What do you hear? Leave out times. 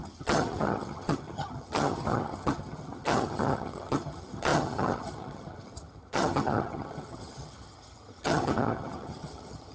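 Frigg consumer fireworks cake firing.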